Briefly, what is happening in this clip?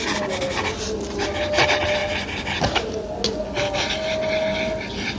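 Pencil scratching faintly on lined notebook paper as words are written by hand.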